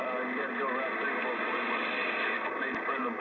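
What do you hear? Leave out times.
President Adams AM-SSB CB transceiver receiving the 11-metre band: steady static hiss with faint, garbled distant voices coming through.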